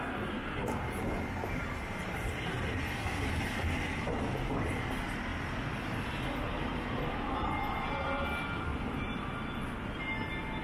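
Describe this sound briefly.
Steady rumble of busy city-street traffic, cars and taxis passing, heard from the pavement.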